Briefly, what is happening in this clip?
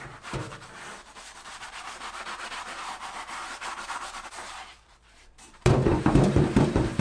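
A sponge scrubbing a foamy Turk Classic iron frying pan in a stainless steel sink, in short bursts cut together.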